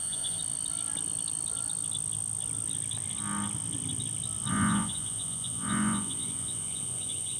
Sound effects > Animals
Wetland - Evening Pond at Hawk's Point Golf Course; Includes American Green Tree Frog, American Bullfrog, and Various Birds
Evening at Hawk's Point Golf Course at the pond where the calls of American green tree frog, American bullfrog, Canada goose, red-winged blackbird, and northern mockingbird are heard.
tree-frog, red-winged-blackbird